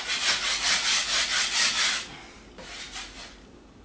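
A metal drywall knife scraping dried joint compound off a drywall ceiling in quick back-and-forth strokes, about five a second. The strokes stop about two seconds in, and a few fainter scrapes follow. This is knocking down the high spots of the mud before wet sanding.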